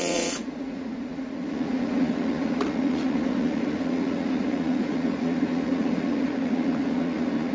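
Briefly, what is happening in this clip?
TIG welding arc on an aluminum transmission adapter housing: a steady buzz with hiss.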